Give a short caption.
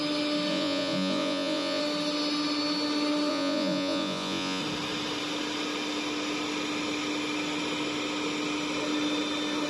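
CNC router spindle running and routing circles out of 18 mm particle board, a steady whine over the noise of the bit chewing through the board.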